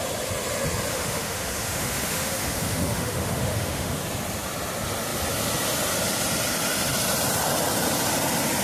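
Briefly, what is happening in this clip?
Black Sea surf: waves breaking and washing up over sand and rocks in a continuous rush.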